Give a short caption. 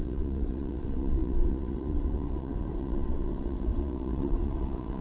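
Stadler Variobahn light-rail tram running at speed, heard from the driver's cab: a steady low rumble of the wheels on the rails, with a faint steady high whine above it.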